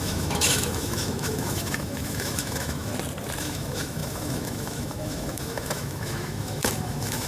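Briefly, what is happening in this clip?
Wet charcoal-ash chunk being crumbled by hand, grit and lumps falling into shallow water in a tub.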